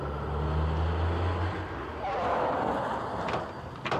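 GAZ-24 Volga taxi driving up, its engine a steady low hum that drops away a little under halfway through, followed by a rushing hiss of tyres as the car draws up to the kerb. A couple of light clicks come near the end.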